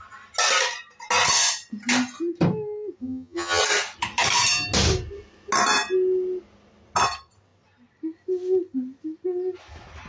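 Kitchenware clattering: a series of sharp clanks and clatters of dishes and metal utensils, spaced irregularly, with a short lull near the end.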